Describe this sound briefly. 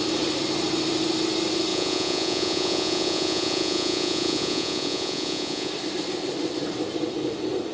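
The EF65 electric locomotive's air compressor running steadily, a hum with a hiss over it, pumping up the locomotive's air supply, which has run empty.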